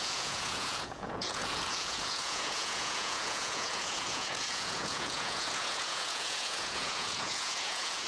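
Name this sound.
skis on snow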